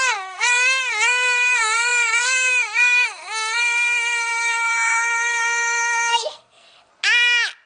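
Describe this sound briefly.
A girl wailing in a high, wavering voice, like exaggerated crying.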